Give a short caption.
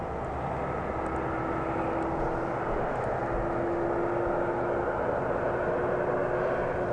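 Distant engine drone.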